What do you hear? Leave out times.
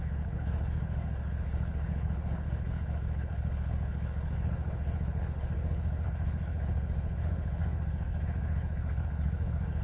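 Riding lawn mower engine idling steadily.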